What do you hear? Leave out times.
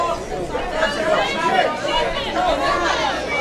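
Voices of cageside spectators and corners calling out during a fight, in a large room with crowd chatter.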